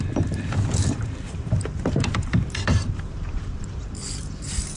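Scattered clicks and knocks of fishing gear being handled aboard a kayak, over a steady low rumble, with a few short hissing bursts near the end.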